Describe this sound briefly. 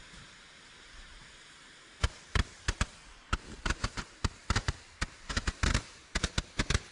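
Consumer fireworks going off.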